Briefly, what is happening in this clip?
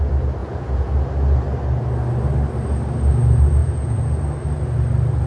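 Wind buffeting the microphone: a ragged low rumble that swells and fades in gusts.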